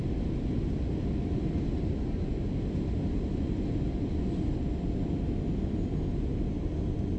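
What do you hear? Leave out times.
Steady cabin noise of a Boeing 787-8 in its climb, heard inside the cabin by the wing: a deep, even rush of engine and airflow noise.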